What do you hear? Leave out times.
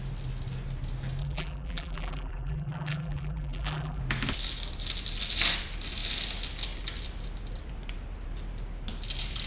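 Transfer paper being peeled off a vinyl decal on a sheetrock wall and rubbed down by hand: a few bursts of paper rustling and crinkling.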